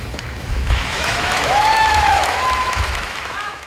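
Audience applauding, with a few voices calling out cheers over the clapping; it fades out at the very end.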